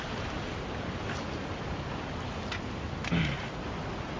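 Steady rush of river water running over rocks and small rapids, with a few faint clicks and a brief vocal sound about three seconds in.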